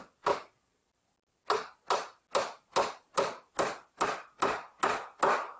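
Hammer driving a nail into a wooden board: two strikes, a pause of about a second, then eleven steady blows at about two and a half a second, the last one the loudest and ringing longest.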